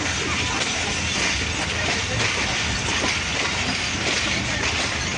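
Subak Raftar Express railcar running on the track: a steady, loud rumble and rail noise.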